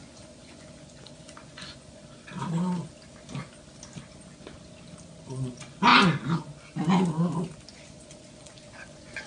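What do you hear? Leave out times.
A Shiba Inu puppy vocalising in a run of short whining, grumbling calls, the Shiba's 'talking', over a steady low hum.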